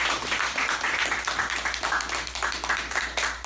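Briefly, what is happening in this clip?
Audience applauding.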